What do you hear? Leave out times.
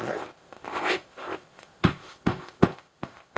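Zipper of a fabric cushion cover being pulled closed in several short pulls.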